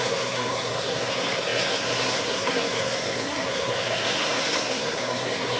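Hallberg-Rassy 36 sailboat's inboard diesel engine running steadily under motor, a constant low hum, with water hissing past the hull.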